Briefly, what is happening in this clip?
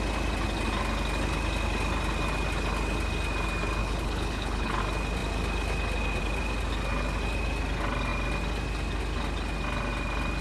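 Scania R480 truck's six-cylinder diesel engine idling steadily, with a thin, steady high whine above the engine hum.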